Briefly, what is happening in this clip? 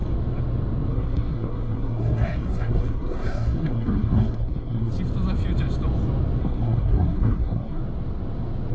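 Steady cabin noise of a Fiat 500 1.2 with manual gearbox cruising at expressway speed: the low drone of its small four-cylinder engine mixed with tyre and road noise, heard from inside the car.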